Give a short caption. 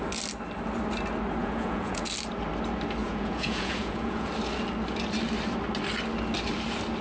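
Hand mixing raw anchovies with chopped shallots, raw mango and curry leaves in a metal pot: wet rustling and squishing, with fingers knocking and scraping against the pot's side in many small clicks.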